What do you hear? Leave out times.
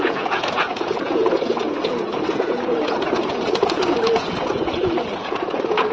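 Domestic pigeons cooing continuously, several calls overlapping in a steady low warble, with a few faint clicks.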